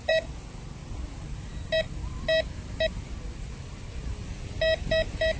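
TD-4030 metal detector giving short target beeps as its search coil is swept over sand: single beeps at first, then a quick run of four near the end. The beeps signal metal buried under the coil.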